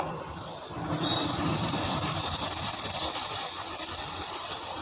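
Semolina malpua batter sizzling and crackling as it deep-fries in hot oil in a frying pan, a little louder from about a second in.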